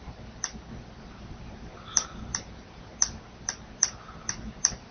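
Stylus tip clicking against a writing tablet while an equation is handwritten: a series of faint, sharp clicks, roughly two a second.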